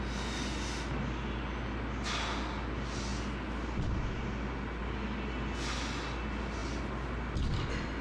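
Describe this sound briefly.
Deadlifting.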